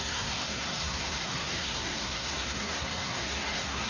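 Bathtub faucet running, water pouring steadily into the tub, then shut off about three and a half seconds in.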